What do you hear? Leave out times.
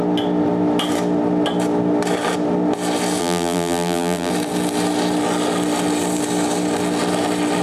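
An electric ventilation blower starts up.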